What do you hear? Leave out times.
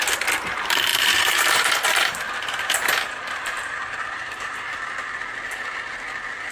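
Glass marbles clattering through a clear-plastic marble run.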